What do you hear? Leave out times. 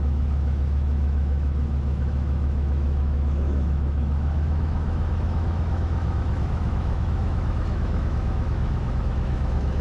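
Engine of a boat cruising on a river, a steady deep drone.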